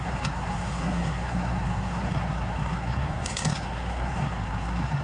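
Compact diesel tractor engine running steadily as the tractor pulls a log. About three and a half seconds in comes a brief crackle of snapping wood.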